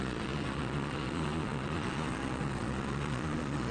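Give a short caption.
Diesel engines of heavy earthmoving machines at work, a New Holland E215B crawler excavator and Terex TA30 articulated dump trucks: a steady engine drone whose pitch and loudness shift as the machines work, with a few scattered knocks.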